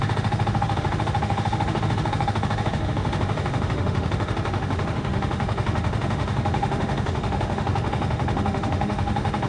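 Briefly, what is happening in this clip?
Outrigger fishing boat's engine running steadily at a constant trolling speed, a loud even drone that does not change.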